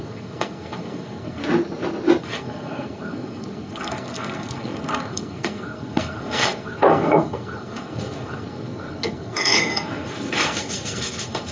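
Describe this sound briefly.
Milk poured from a measuring cup into a saucepan of cooked rice, splashing into the liquid.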